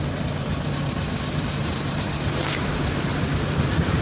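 Tram approaching along a city street: a steady low hum over general street noise. A little past halfway, a thin high whine comes in for about a second and a half.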